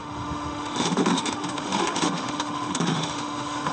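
A steady engine hum with scattered clicks and knocks.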